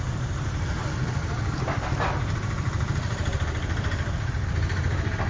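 Steady low hum of an idling engine, with a few short sharp sounds about one and a half seconds in and again near the end.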